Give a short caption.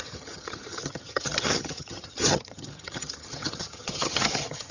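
Packaging being torn and crumpled as a cardboard shipping box is unpacked: irregular rustling and crinkling, with sharp snaps now and then.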